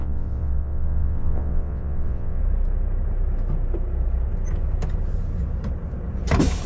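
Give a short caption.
Volvo FH460 truck's diesel engine heard from inside the cab, running steadily as the truck creeps forward and comes to a stop.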